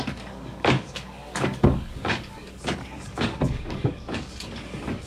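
Ceramic coffee mugs carried across a room and set down on a table, heard as a run of irregular knocks and clunks with soft steps between them.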